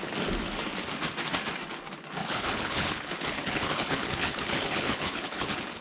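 A plastic bag of dry rotini pasta crinkling as the pasta is shaken out of it into a pot, making a dense, continuous crackle of tiny clicks and rustles.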